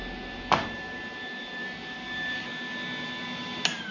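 Lincoln Electric 180 MIG welder's cooling fan running with a steady whine, a sharp click under a second in, then the power switch clicked off near the end and the fan whine sliding down as it spins down.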